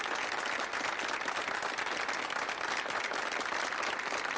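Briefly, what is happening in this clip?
Audience applauding in a long, steady round of clapping.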